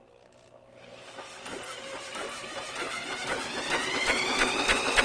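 Clinton small engine being cranked over by its starter. It starts about half a second in with a whine that rises in pitch and then holds steady, with regular ticking about four times a second. The engine cranks without firing because it has no spark.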